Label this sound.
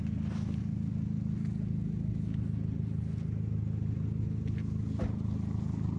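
car engine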